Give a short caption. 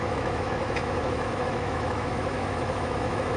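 A 3/4-inch carbide end mill on a vertical milling machine cutting a slot 100 thousandths deep in aluminum: a steady cutting and machine noise with a constant hum-like tone running through it.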